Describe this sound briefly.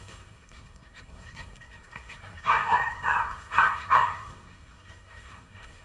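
Puppies yipping and whining.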